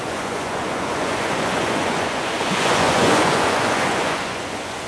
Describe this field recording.
Plage de lEspiguette, minidisc recording from 1999.